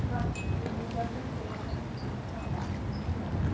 boats and barges attached to a temporary, metal, floating pier. as the boats float on waves - metallic, whining sounds of the barge's broadsides rubbing against the pier. drumming of rigging. city sounds - ambulances, helicopters, traffic. water splashes reverberated over the hotel's architecture.
Lübeck, Germany